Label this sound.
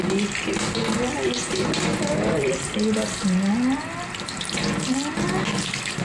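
water tap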